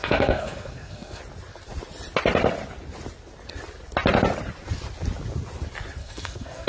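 Short bursts of automatic gunfire, four bursts of a few rapid shots each, spaced about two seconds apart.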